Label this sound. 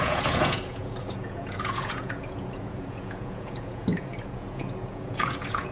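water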